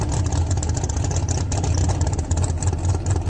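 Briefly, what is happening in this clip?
Drag race car engines running loud and steady at high revs.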